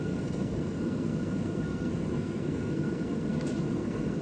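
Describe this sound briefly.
Cabin noise inside a Boeing 737-700 taxiing on its CFM56 jet engines.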